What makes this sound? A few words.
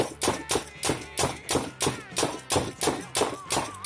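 paintball gun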